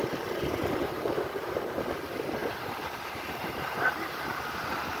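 Wind buffeting the microphone on a moving vehicle, over the steady rumble of engine and road noise.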